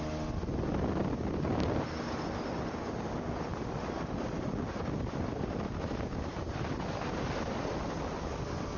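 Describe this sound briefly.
A 200 hp Johnson two-stroke V6 outboard running steadily with the boat under way at speed.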